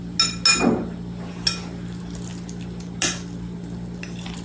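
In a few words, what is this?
spoon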